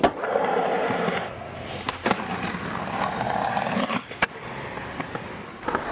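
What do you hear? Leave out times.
Skateboard wheels rolling on concrete, broken by several sharp clacks of the board hitting the ground.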